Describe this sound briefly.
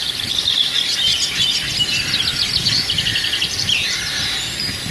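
Birds calling and singing around the water.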